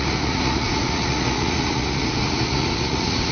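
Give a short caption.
Sand-pumping engine running steadily, mixed with the hiss of high-pressure water jets spraying from hoses onto sand.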